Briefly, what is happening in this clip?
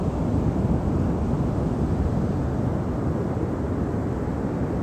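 Pacific surf breaking and washing up a sandy beach.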